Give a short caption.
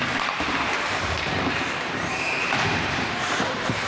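Ice hockey play in a rink: skates scraping the ice and several sharp clacks of sticks and puck, over a steady hall noise.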